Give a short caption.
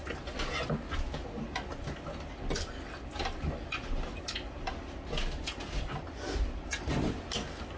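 Close-up eating sounds: chewing and mouth clicks, with irregular light clinks of plates and tableware as food is picked up by hand.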